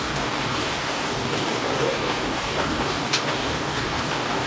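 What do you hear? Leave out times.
Steady rain falling, with scattered single drops ticking close by.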